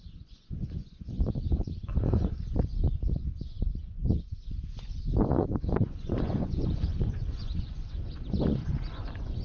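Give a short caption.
Wind rumbling on an outdoor camera microphone in uneven gusts, with irregular knocks from the camera being handled and from footsteps on a dirt road.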